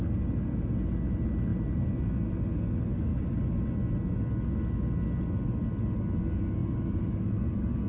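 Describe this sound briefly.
Cabin noise of a Boeing 737-900ER on its takeoff roll, heard from a window seat over the wing: its CFM56-7B turbofans at takeoff thrust, a loud steady rumble with a few steady whining tones.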